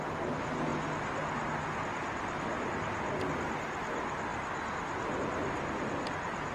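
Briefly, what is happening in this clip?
Steady outdoor urban background hum, as of distant traffic.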